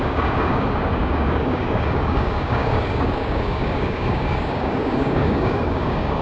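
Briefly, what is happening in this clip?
Onboard running noise of a vintage Milan Line 1 tram (a 1928 Class 1500 car) with a wooden body, its wheels rolling over the rails in a steady rumble.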